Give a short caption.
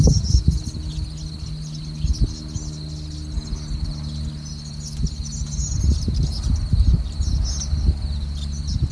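Large flock of swallows twittering high overhead in a constant chatter, over a steady low hum and a thin steady high tone.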